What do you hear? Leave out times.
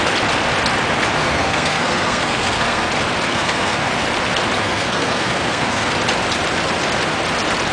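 Freezing rain falling steadily: an even hiss with scattered light ticks.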